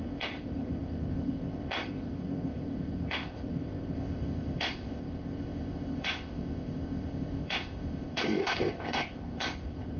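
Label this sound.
metronome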